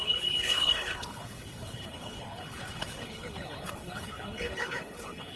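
Crowd voices and road traffic, with a high horn note sounding until about a second in, a shorter horn blast around three and a half to four and a half seconds in, and the high note returning near the end.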